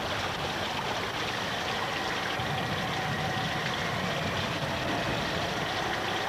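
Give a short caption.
Steady rushing of water, an even noise without rhythm.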